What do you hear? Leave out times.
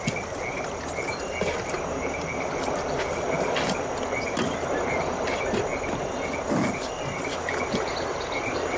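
Summer insect chorus in dry grass.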